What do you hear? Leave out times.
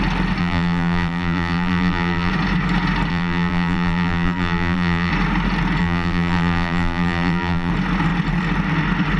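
Engine of a small snowplow vehicle running steadily as it pushes snow with its front plow blade.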